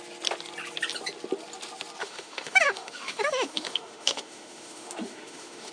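Two short falling calls from a domestic animal, about two and a half and three and a half seconds in, the first the loudest sound here. Around them, scattered light clicks and rustles of plastic-gloved hands pulling apart ripe jackfruit flesh.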